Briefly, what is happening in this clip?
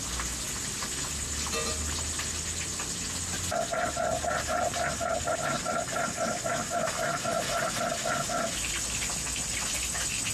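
Food frying in hot oil in a kadai.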